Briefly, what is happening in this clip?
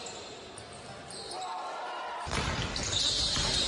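Live basketball game sound in a reverberant gym.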